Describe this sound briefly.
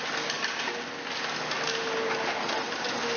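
Caterpillar 336F long-front demolition excavator crushing a concrete floor slab with a hydraulic crusher jaw: concrete cracking and crumbling and rubble pouring down. Under it runs the machine's steady engine and hydraulic drone, with a held tone that comes and goes.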